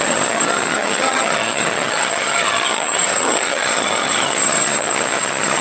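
A Carabineros police van's engine running steadily in the street, under a background of voices, with a brief high whistle-like tone about two and a half seconds in.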